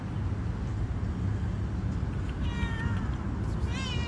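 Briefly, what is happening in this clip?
Domestic cat meowing loudly and repeatedly.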